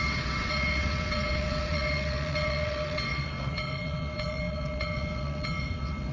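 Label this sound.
steam locomotive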